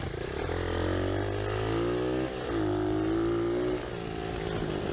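SSR 125 pit bike's single-cylinder four-stroke engine revving hard under acceleration: the pitch climbs for about two seconds, dips briefly about halfway, holds high, then drops as the throttle eases about four seconds in.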